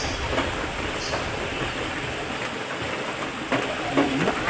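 Steady hiss of splashing water.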